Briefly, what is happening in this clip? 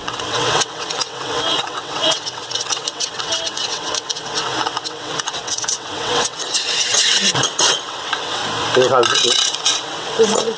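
Small metal clicks, clinks and scrapes as the vent tube nut is unscrewed from an aluminium pressure cooker lid and the lid is turned over and handled.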